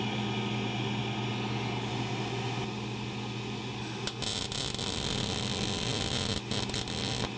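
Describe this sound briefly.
Angle grinder with an abrasive disc grinding a piece of steel, its whine dipping and rising in pitch as it bears on the work.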